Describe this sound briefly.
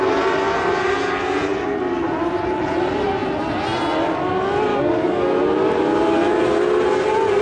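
A field of motorcycle-engined dwarf race cars running laps on a dirt oval, many engines at high revs together, their pitch rising and falling through the turns.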